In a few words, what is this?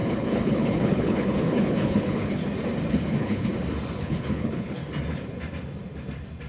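freight train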